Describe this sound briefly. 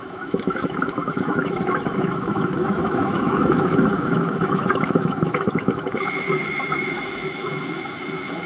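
Scuba diver breathing through a regulator underwater.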